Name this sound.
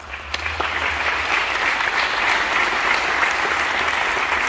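audience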